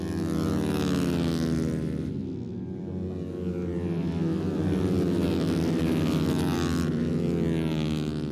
moto three free practice one ... maggotts ... olympus ls 14 integral mics ...